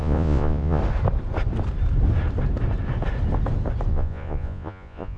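Wind rumbling on a body-worn GoPro Hero 10's microphone, mixed with the knocks and scuffs of the wearer moving, in irregular short thuds.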